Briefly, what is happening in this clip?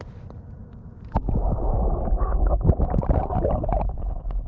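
Lake water lapping against an action camera.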